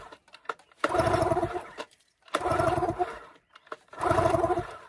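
Yamaha 15 hp twin-cylinder outboard cranked over by hand on its recoil pull-starter, with both spark plugs out and a compression gauge fitted: a compression test. There are three full pulls about a second and a half apart, each a second-long pulsing whir of the engine turning over, with light clicks between pulls.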